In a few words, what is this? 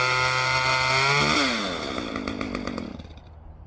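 chainsaw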